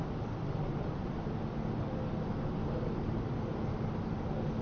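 Steady low hum and rumble of an MTR metro train standing at an underground platform behind closed screen doors, mixed with the station's steady ventilation noise.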